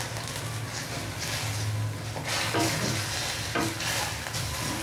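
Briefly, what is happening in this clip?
Chicken and sliced onion sizzling in oil in a stainless steel wok while a wooden spatula stirs them, scraping and knocking against the pan.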